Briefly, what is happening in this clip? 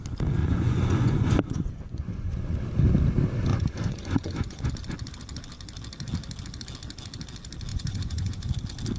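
Worn antique casting reel being cranked.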